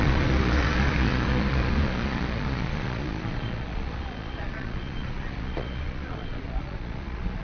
In front of the supermarket, Traffic Sound